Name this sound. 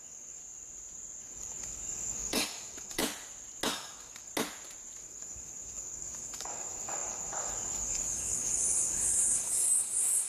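machete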